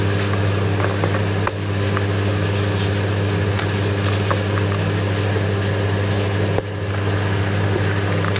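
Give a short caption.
Steady hum of a reef aquarium's circulation and sump return pumps under a hiss of moving water, broken by a few soft clicks.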